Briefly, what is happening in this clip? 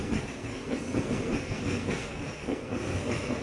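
Loud, steady rumbling background noise with a rapid rattling texture.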